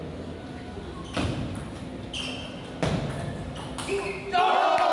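Table tennis rally: the celluloid ball clicks sharply off the paddles and table a few times over crowd chatter in a large hall. About four and a half seconds in, loud shouting breaks out as the point is won.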